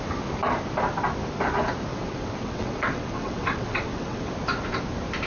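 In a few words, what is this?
wrench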